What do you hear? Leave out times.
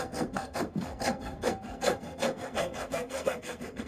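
Hacksaw cutting into a plastic shower sump housing, with quick, even back-and-forth rasping strokes.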